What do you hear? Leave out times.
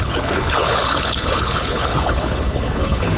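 Choppy sea waves lapping and splashing against concrete tetrapods, with a headwind buffeting the microphone as a low rumble.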